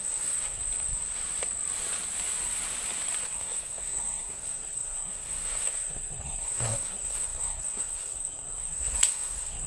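Insects buzzing steadily at one high pitch, with a few faint rustles and a single sharp click about nine seconds in.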